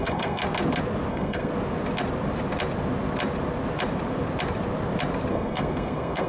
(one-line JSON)
{"title": "Prague, traffic light by sound", "date": "2010-11-10 13:47:00", "description": "What if a blind person wanted to cross the tram tracks behind Prague Castle? Fortunately, a sound device is giving a signal whether the light is green or red. Unfortunately, they are just as arbitrary as the colours, so which is which?", "latitude": "50.09", "longitude": "14.40", "altitude": "259", "timezone": "Europe/Prague"}